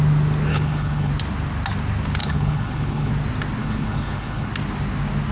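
Scattered light metallic clicks and taps as aluminium soda cans are fitted onto a dirt bike's exhaust pipe, about half a dozen, the sharpest about one and a half seconds in. A steady low hum runs underneath.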